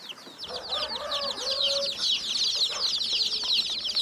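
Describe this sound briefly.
Domestic chicks peeping.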